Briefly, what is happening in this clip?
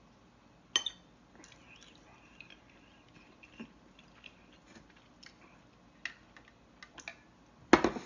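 Light, scattered clinks and clicks of cutlery against a plate while someone eats.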